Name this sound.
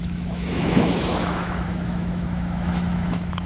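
sea waves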